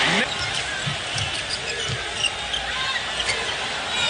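Broadcast sound of a basketball game: a ball bouncing on the hardwood court several times over a steady low arena background. A man's voice trails off in the first half-second.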